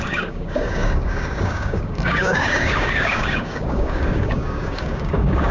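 Wind buffeting the microphone on open water, with a few short pitched sounds rising and falling: one about two and a half seconds in and one near the end.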